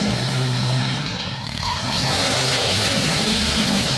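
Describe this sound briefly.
Demolition derby car engines revving hard and unevenly, pitch rising and falling as the cars push and ram each other. Loud throughout.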